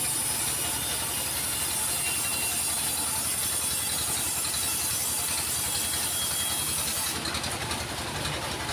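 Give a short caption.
Engine-driven sawmill saw running steadily and cutting lengthwise through logs with a high hissing rasp.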